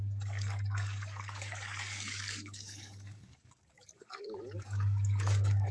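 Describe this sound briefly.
Wet, soapy fabric being lifted and wrung in a plastic basin of water, with splashing and dripping that come in three bursts.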